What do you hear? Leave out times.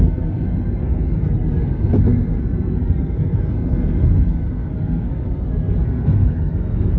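Steady road and wind rumble inside a Toyota Corolla's cabin while it drives at highway speed.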